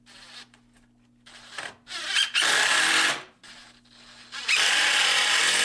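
Cordless drill/driver running in two short bursts, about a second apart, the second one longer.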